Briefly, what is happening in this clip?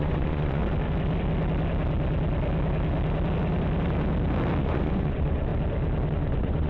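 Motorcycle engine running as the bike rides through low-speed turns, heard from a camera mounted low on the bike, with wind buffeting the microphone. The sound is loud and overdriven.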